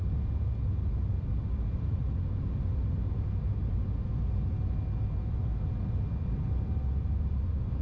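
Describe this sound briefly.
Cabin noise of an Embraer E195 airliner in descent, heard from a seat by the wing: a steady low rumble of the turbofan engines and rushing air, with a faint steady whine on top.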